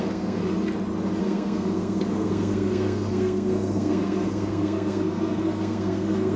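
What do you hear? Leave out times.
Electric spiral dough mixer running steadily, its motor humming loud and even while the hook kneads a large batch of sourdough bread dough in the steel bowl.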